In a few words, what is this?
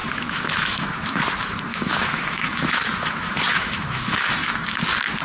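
footsteps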